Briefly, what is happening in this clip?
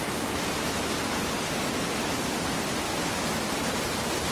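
Small mountain waterfall rushing steadily over rocks, a constant hiss of falling water.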